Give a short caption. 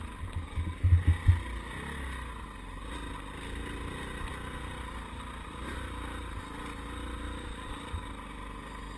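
Dirt bike engine running steadily while riding a rough dirt trail, with occasional thumps and rattles from the bumps.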